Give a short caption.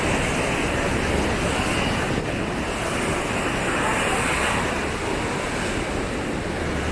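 Ocean surf breaking and washing up a sand beach, a steady rush of noise, with wind blowing across the microphone.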